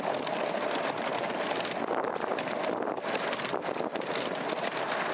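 Steady, loud wind noise buffeting the microphone on a moving dogsled, mixed with the hiss and scrape of the sled's runners gliding over river ice.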